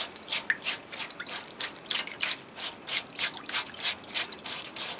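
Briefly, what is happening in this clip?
Bristle brush scrubbing wet cloth in a shallow tray of water.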